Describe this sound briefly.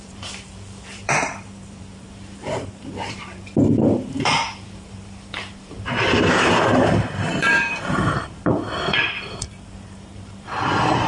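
Kitchen clatter: a string of separate knocks and clinks of pots, jars and containers being handled, with stretches of rustling.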